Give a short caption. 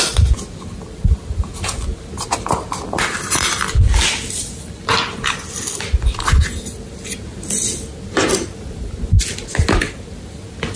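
Small plastic rainbow-shaped glitter containers handled, opened and shaken out over a dish of slime: irregular plastic crackles and clicks with a few light knocks.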